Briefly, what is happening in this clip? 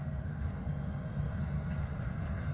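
New Holland CR10.90 combine harvester running under load while harvesting wheat: a steady deep engine drone with a constant high whine from the machine.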